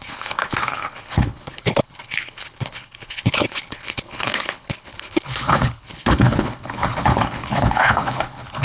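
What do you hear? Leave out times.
Hand-crumbled chunks of gym chalk and cornstarch crunching and breaking apart in irregular bursts, with soft powdery rustling between.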